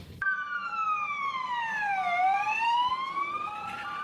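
Fire engine sirens starting suddenly about half a second in: one slow wail sliding down in pitch and then back up, over a two-tone hi-lo siren switching between two pitches.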